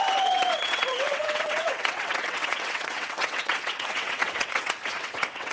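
Audience applauding, with a few whoops of cheering in the first two seconds.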